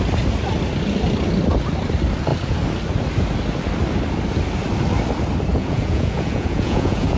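Small waves breaking and washing up the shore in the shallows, with wind buffeting the microphone.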